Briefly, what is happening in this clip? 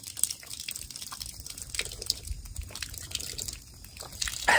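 Drinking from a trailside water spigot: small drips, trickles and sips of water with scattered little clicks.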